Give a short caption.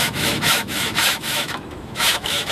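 Handsaw cutting into a green oak log.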